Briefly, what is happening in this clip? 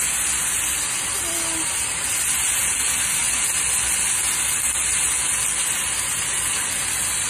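Marinated pork chops sizzling steadily on an indoor grill pan, with a couple of faint clicks.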